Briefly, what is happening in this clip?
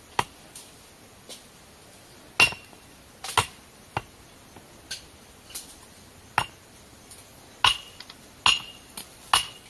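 A metal digging tool striking stony ground in a series of sharp blows at uneven intervals, several with a short metallic ring.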